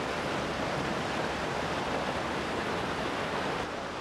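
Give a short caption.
Steady rush of a rocky mountain creek spilling over boulders and small cascades.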